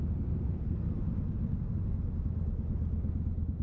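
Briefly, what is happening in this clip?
Buell XB9R's air-cooled V-twin engine running at low, steady revs with a pulsing rumble and wind rushing past.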